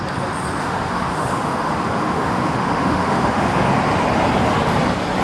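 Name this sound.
road traffic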